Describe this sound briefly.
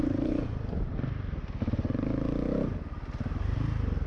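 Husqvarna 701 Enduro's single-cylinder four-stroke engine, heard from the bike itself, repeatedly opening up and backing off as it is ridden over a rough dirt trail, with knocks and clatter from the bike and ground mixed in.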